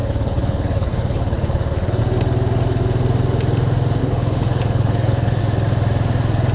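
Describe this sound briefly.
Motorcycle engine running while riding along a street, its note rising and falling gently with the throttle.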